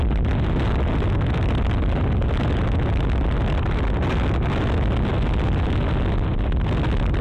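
Motorboat running steadily at towing speed, with wind buffeting the microphone.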